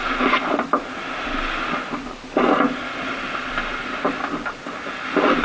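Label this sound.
water lapping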